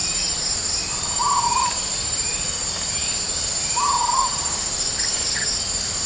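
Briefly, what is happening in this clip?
Insects buzzing steadily at a high pitch.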